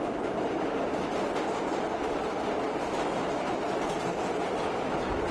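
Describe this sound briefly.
Vintage 1930s R1–R9 subway cars running, heard from inside a car: a steady, loud rumble of steel wheels on the rails with light clicking over the rail joints.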